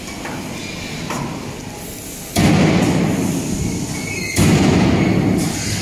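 Two sudden heavy thuds about two seconds apart, over a low background rumble. Each booms and dies away slowly over a couple of seconds.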